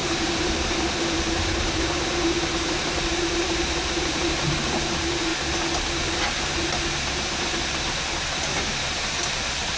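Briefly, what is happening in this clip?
Electric motor and hydraulic pump of a 1968 Cutlass convertible power top running steadily: an even hum with a steady whining tone, driving the top's hydraulic cylinders.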